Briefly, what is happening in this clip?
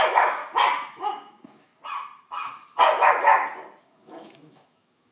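Pug barking at a television, sharp barks and yaps in quick runs of two or three with short pauses between, over and over.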